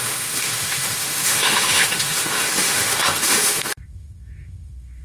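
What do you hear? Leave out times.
Hot oil sizzling as a batch of small deep-fried sharp-nosed fish is lifted out in a wire spider strainer, with metal tongs clicking against the strainer.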